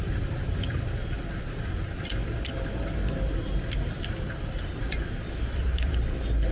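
Light plastic clicks and taps, about a dozen scattered at irregular intervals, as a touch-up paint bottle is handled and clipped against the plastic cap of an aerosol paint can, over a steady low rumble.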